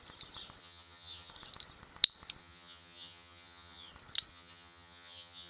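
Red Victorinox Swiss Army knife being handled, its tools clicking as they are opened and shut: two sharp snaps about two and four seconds in, with lighter clicks between. A steady high insect chorus and some bird chirps run underneath.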